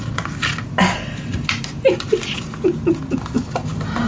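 Sheet of thick watercolour paper being picked up and handled on a tabletop: light rustling with scattered taps and clicks. A run of short, faint, falling squeaks comes in the middle.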